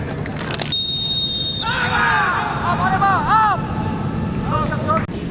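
A referee's whistle blown once in a single long blast about half a second in, followed by players shouting on the pitch.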